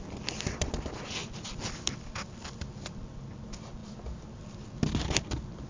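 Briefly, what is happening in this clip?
Handling noise from hands at the recording phone: scattered clicks, taps and short rustles, over a steady low hum and hiss.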